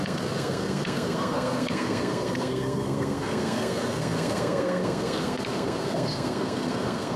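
Steady background hum of a zoo enclosure with a faint murmur of distant voices, three sharp ticks in the first two seconds, and a couple of brief high bird chirps later on.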